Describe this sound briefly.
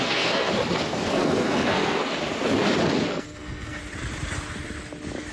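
Skis sliding and scraping over snow while skiing downhill, mixed with wind rushing over the microphone, swelling louder several times.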